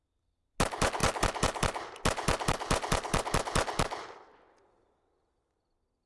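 FN 509 CC Edge 9mm pistol with built-in compensator fired rapidly: a magazine of about fifteen shots in quick succession, about seven a second, broken by a short pause after the first eight. The last report rings out and fades over about a second.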